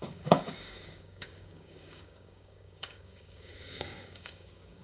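Sharp metal clicks and light handling noise from a freshly reassembled DOM IX double lock cylinder with a gear-wheel cam as it is picked up and its key is worked, about four separate clicks a second or so apart. The cylinder still turns in one direction but not the other.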